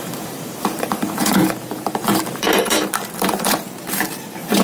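A small cardboard box being opened by hand, its seal cut and its end flap pulled open: an irregular string of sharp clicks, scrapes and cardboard rustles.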